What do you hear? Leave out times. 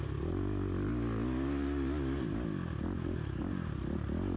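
Off-road dirt bike engine revving up and down continuously as it is ridden hard, heard from a camera mounted on board.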